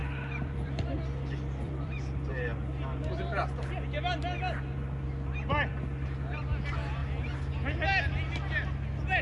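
Football players and onlookers shouting and calling out during play, scattered distant shouts with a sharper call about five seconds in, over a steady low hum.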